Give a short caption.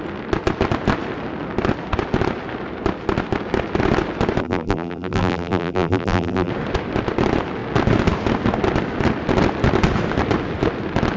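Aerial fireworks shells bursting in a dense, continuous barrage.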